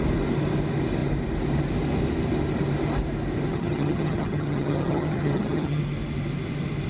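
Steady cabin drone of a Boeing 737-500's CFM56-3 engines at taxi idle as the airliner rolls along the apron, heard from inside the cabin at a window seat, with a low hum running under it.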